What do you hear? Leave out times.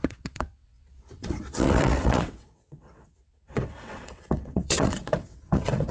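Sheet-metal case of a Rock-Ola 52280-A jukebox amplifier being handled and pushed open by hand: scattered metal clanks and knocks.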